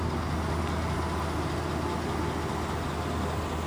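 Steady low engine hum of a motor vehicle under a constant wash of outdoor roadway noise.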